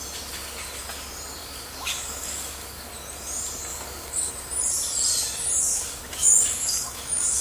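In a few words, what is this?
animal calls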